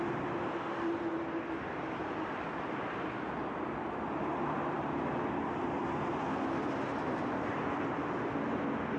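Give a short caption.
Dense motorway traffic, with many cars, vans and lorries passing in a steady rush of engine and tyre noise.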